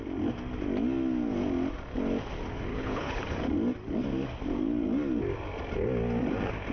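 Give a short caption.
Sherco enduro motorcycle engine revving up and down over and over while riding a muddy off-road trail.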